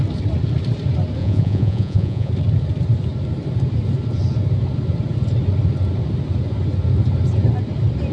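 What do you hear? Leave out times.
Cabin noise of a Boeing 787-8 Dreamliner climbing after takeoff: a steady low rumble of engines and rushing air that eases off gradually.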